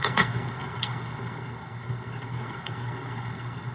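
Clicks from working a computer's keyboard and mouse: a quick run of three or four sharp clicks at the start and a single click about a second in. After that, only a faint steady low hum.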